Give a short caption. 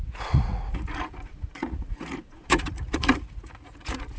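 Shallow water splashing and knocking as a bamboo spear pole pokes about the reef, and a catch is handled into a plastic container.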